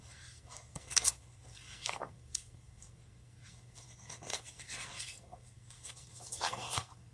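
Comic book pages being handled and turned: a few short, soft paper rustles, the sharpest about half a second in.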